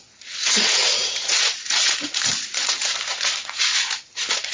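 Plastic bags crinkling and rustling as a strip of small diamond-painting drill sachets is handled. It starts about half a second in, with a brief pause near the end.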